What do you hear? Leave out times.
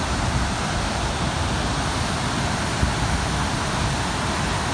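Water rushing out through the open gates of a concrete dam spillway.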